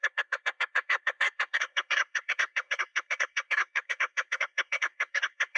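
Female chukar partridge calling: a fast, steady run of short clucking notes, about seven a second. This is the hen's call that cock chukars answer.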